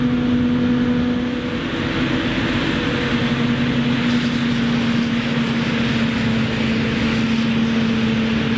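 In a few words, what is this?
forage harvester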